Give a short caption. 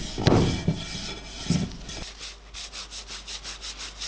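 Hand work on a layered leather sheath: rubbing and scraping strokes of a tool along the leather edges.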